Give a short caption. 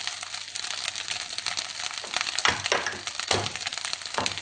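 Fried rice sizzling in a pan while a wooden spatula stirs and scrapes through it, with irregular scraping strokes over a steady hiss.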